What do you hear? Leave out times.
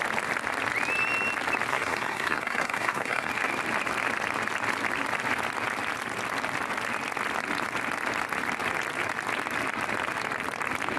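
A large crowd clapping in steady, sustained applause: a dense patter of many hands.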